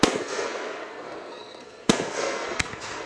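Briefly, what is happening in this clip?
Aerial fireworks bursting in the sky.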